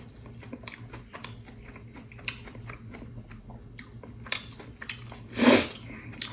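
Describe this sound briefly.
A person chewing food close to the microphone, with lip smacks and small clicks of metal chopsticks against the bowl and pan.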